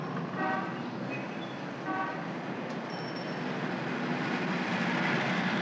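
Street traffic rumbling steadily, with two short car-horn toots about half a second in and again a second and a half later.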